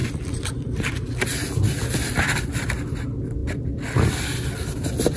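Soft rustling and scraping of a folded card certificate handled and shifted by gloved fingers.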